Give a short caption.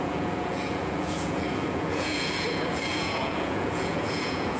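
Inside the carriage of an MTR M-train underway: the steady rumble of wheels on rail and running gear.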